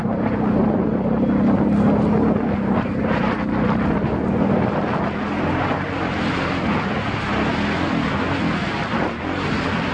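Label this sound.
ATV engine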